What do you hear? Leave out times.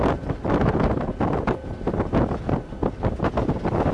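Wind buffeting the microphone in the cab of a moving Chicago and North Western SD40-2 diesel locomotive, over the locomotive's steady running rumble. The wind noise gusts unevenly throughout.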